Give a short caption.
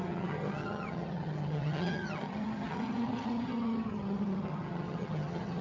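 Several racing car engines running at once on a dirt track, each one revving up and dropping back again and again as the cars accelerate and brake through the turns.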